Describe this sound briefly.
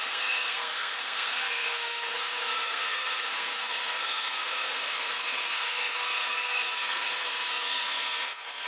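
Bandsaw running with a steady whine, its blade cutting through a wooden guitar body blank.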